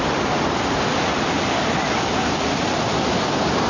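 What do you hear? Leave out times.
Surf breaking and washing up onto a sandy beach, a steady wash of noise.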